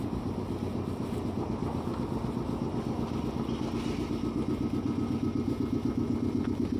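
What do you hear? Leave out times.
The air compressor of a red Meitetsu electric train standing at the platform runs with a rapid, even thumping that grows louder.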